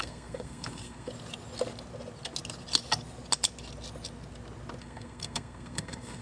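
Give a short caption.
Plastic ignition-coil wiring connectors and harness wires being handled and plugged together: scattered light clicks and rattles over a steady low hum.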